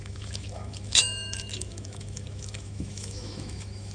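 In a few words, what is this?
metal clink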